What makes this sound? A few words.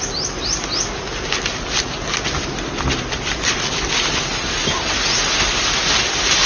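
grass rustling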